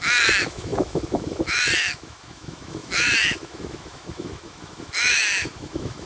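Australian crow giving harsh cawing calls, six in all, each about half a second long. They are spaced a second or more apart, with the last two close together near the end.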